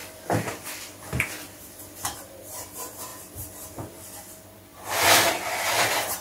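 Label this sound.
griddle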